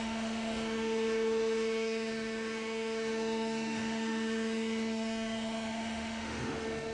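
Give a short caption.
Hydraulic cardboard baler and its feed conveyor running: a steady mechanical hum and whine with several held pitches.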